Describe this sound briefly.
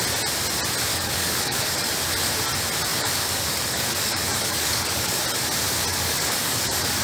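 Steady, loud rush of a fast boat's churning white wake water, with a low steady drone underneath.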